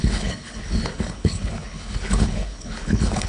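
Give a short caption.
A silicone spatula scraping and tapping in a glass bowl as flour is stirred into a wet dough mix.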